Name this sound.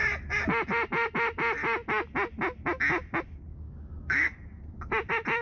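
duck call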